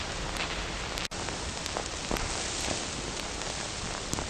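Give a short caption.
Steady rain: a continuous hiss with many individual drops heard as sharp taps throughout.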